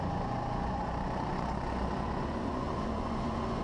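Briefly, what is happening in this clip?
Rental kart's 6.5 PS engine running hard, heard from onboard the kart, its pitch falling and rising again several times as the kart slows and accelerates around the track.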